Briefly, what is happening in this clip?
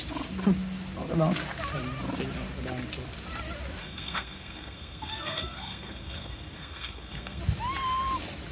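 Long-tailed macaques giving shrill squeals and squeaks.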